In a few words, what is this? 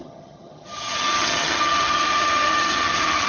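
power tool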